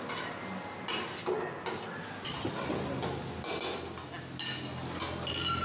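Spatula scraping and tossing rice noodles in a hot wok while they sizzle, with repeated scrapes at an uneven pace: Pad Thai being stir-fried over a gas burner.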